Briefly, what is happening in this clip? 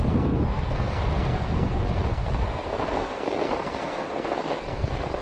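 Heavy rain falling steadily.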